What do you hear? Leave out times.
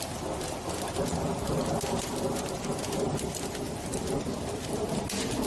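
Wood fire crackling, with sharp pops scattered over a steady lower rushing sound.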